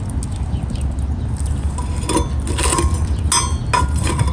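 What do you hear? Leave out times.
Cooking sounds: dishes and utensils knocking and clinking.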